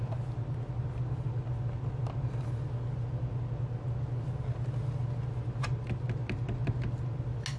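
A steady low hum, with a few light taps about five and a half seconds in and one sharp click just before the end, from the hinged clear lid of a stamp-positioning platform being lifted open.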